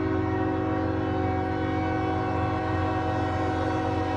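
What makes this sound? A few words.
freight train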